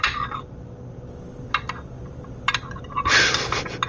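A metal butter knife clinking against a small glass jar: one sharp clink just after the start, a few light ticks, then about a second of scraping as it scoops jam from the jar near the end.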